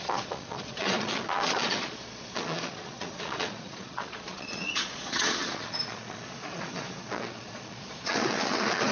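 Caterpillar hydraulic excavator's diesel engine running steadily while its bucket clanks and grinds through scrap metal. There is a sharp metal crash about one and a half seconds in, another around five seconds, and a longer spell of grinding metal near the end.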